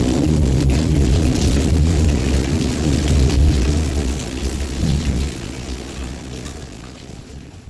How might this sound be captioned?
Sound effects > Natural elements and explosions
THUN-Samsung Galaxy Smartphone, CU Loud Boom, Rolls, Slight Crash, Heavy Rain Nicholas Judy TDC
A loud thunder boom and rolls with slight crash and heavy rain.